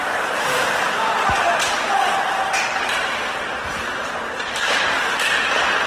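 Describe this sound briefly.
Ice hockey game in an indoor rink: sticks and the puck clacking and knocking against the boards, with voices calling out, all echoing in the arena.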